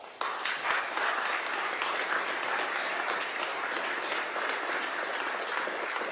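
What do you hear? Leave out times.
Congregation applauding.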